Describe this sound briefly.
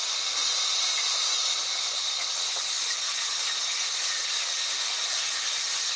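Sawmill band saw ripping lengthwise through a long mahogany plank, a loud, steady, high-pitched noise of blade in wood that runs without a break.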